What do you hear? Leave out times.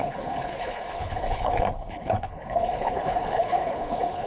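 Muffled underwater sound heard through a camera's waterproof housing.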